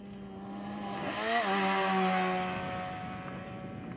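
A Trabant rally car's two-stroke two-cylinder engine passes at speed on a gravel stage. It swells to its loudest and drops in pitch as it goes by, about one and a half seconds in, with a hiss of gravel and dust thrown from the tyres.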